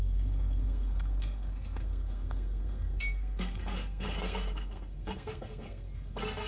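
Clatter of dishes and metal utensils, scattered clinks and knocks over a steady low rumble.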